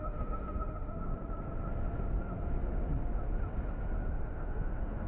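Wind rushing over the microphone of a 2022 Zero SR electric motorcycle riding at about 30–37 mph, with a faint, steady high whine from its electric drivetrain over the wind; there is no engine sound.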